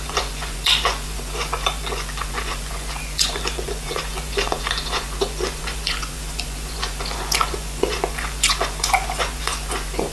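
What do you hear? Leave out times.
Close-miked eating sounds of a person eating okra soup with meat and fufu by hand: wet chewing, lip smacks and finger sucking, heard as irregular sharp clicks.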